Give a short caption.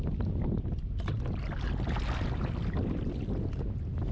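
Wind buffeting the microphone over water slapping and splashing against a kayak's hull in choppy water.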